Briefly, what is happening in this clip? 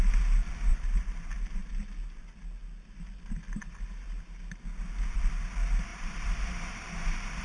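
Wind rushing over the camera microphone and mountain bike tyres rolling over a dry dirt trail at speed.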